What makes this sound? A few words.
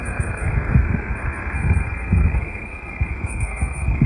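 cricket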